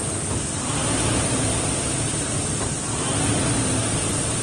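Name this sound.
rowing machine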